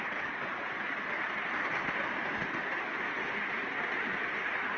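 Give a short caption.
Ride-on miniature steam locomotive and its train running along the track, heard from aboard as a steady, even rushing noise with no clear beat.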